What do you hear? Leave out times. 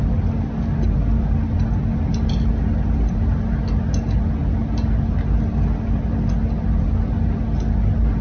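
Small metallic clicks and taps from two spanners working a 1/16-inch Swagelok compression nut tight, scattered irregularly throughout, over a steady low hum.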